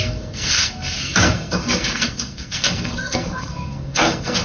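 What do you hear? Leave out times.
Metal bracket being handled and set down on a workbench: a few light knocks and taps.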